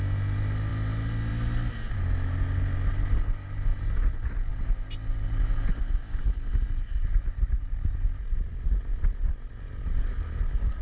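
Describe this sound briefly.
Bajaj Pulsar NS200's single-cylinder engine under way, its pitch climbing as it accelerates and dropping at each upshift, several times over. Heavy wind rumble on the microphone from riding speed runs beneath it.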